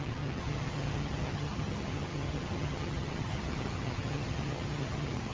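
Steady, unbroken rush of the Krimml Waterfalls' falling water.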